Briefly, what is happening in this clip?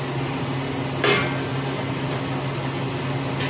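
Steady electrical hum, with a few sharp metal knocks and clinks of steel parts being handled.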